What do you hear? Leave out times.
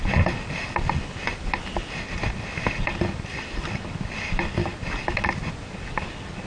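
Footsteps on a rocky dirt trail.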